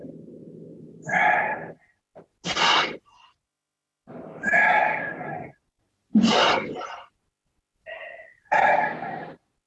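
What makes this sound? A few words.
breathing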